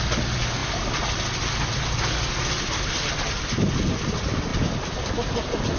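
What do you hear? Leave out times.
Car driving over a muddy, waterlogged dirt road, its tyres splashing and churning through puddles, under wind buffeting the outside-mounted microphone with a steady low rumble.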